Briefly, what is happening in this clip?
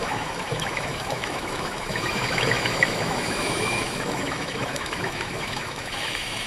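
Scuba diver breathing underwater through a regulator.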